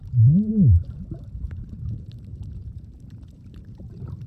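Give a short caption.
Underwater sound picked up by a submerged camera: a muffled low rumble and gurgling of moving water.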